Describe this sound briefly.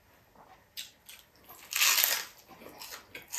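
Close-miked eating by hand: wet smacking and chewing of rice and fish, with many small clicks.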